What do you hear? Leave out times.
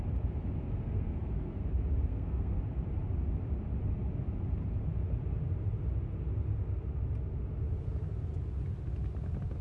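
Steady low road and tyre rumble heard inside a Tesla's cabin as the electric car creeps along at about 13 mph in stop-and-go traffic.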